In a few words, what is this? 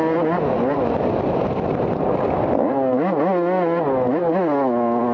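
dirt bike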